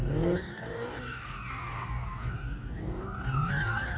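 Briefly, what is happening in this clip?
A car's engine revving hard and dropping back again and again, with tires skidding across the pavement: a car doing donuts.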